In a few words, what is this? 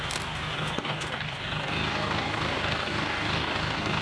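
tractor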